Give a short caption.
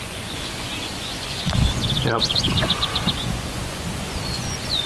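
Small birds singing over a steady outdoor background hiss.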